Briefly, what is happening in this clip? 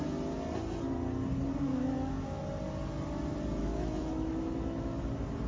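Honda J-series V6 held at steady revs while rolling.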